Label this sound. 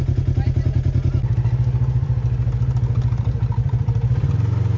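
UTV engine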